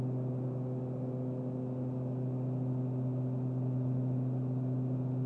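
Beechcraft King Air 200's twin PT6A turboprop engines and propellers droning steadily, heard inside the cockpit: a low hum with a few steady higher tones over it.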